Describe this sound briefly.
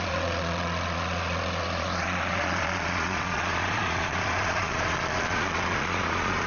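Ford 3610 tractor's three-cylinder diesel engine labouring steadily under a heavy load as it drags a high-piled sugarcane trolley through a field.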